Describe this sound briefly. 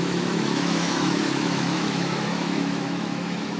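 A motor vehicle's engine going by.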